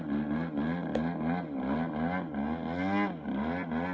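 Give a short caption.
Radio-controlled model plane's engine running through takeoff and climb.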